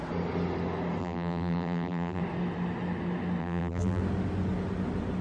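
A boat's motor running steadily with a low hum over the lake, a brief knock sounding about three and a half seconds in.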